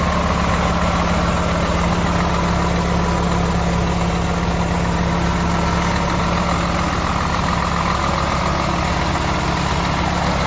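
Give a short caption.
Scania R450's 13-litre inline-six diesel idling steadily.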